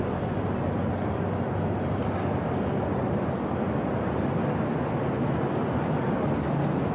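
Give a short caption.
Steady din of street traffic, with a low hum of engines and no single event standing out.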